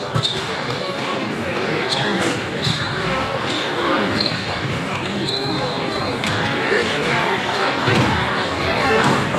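Spectators chattering indistinctly in a large echoing hall, with sharp knocks of indoor field hockey sticks hitting the ball a few times.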